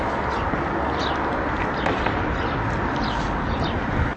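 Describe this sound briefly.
Many short bird chirps over a steady rushing noise.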